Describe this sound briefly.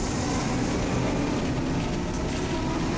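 Cabin noise inside a Neoplan/ΕΛΒΟ N4007 city bus under way: the steady running drone of the engine and road, with a few rattles and knocks from the fittings.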